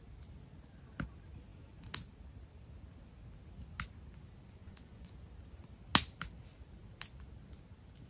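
Wood campfire in a metal fire ring crackling, with about six sharp, separate pops, the loudest about two and six seconds in.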